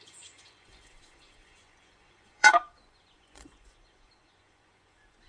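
A single short, sharp noise a little under three seconds in, followed by a much fainter click, over faint room background.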